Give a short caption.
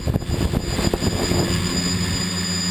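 Remote-controlled camera aircraft's motors and propellers running steadily, heard from on board.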